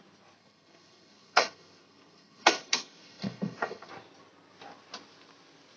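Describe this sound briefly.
Sharp clicks and knocks of cable connectors and a plastic power adapter plug being handled and plugged in.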